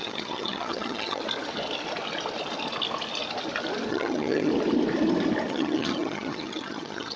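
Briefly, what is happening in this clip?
Muddy mineral-wash wastewater running and trickling over mud into a dirt channel.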